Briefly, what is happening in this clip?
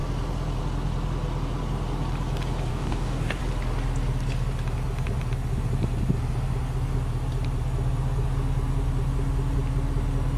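The Range Rover Sport's 5.0-litre supercharged V8 idling steadily, a low even rumble with a few faint clicks of handling over it.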